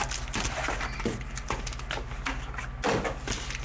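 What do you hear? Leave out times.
Packaging of a sealed box of hockey cards being opened: plastic wrap crinkling and tearing, with scattered sharp clicks and taps of cardboard being handled.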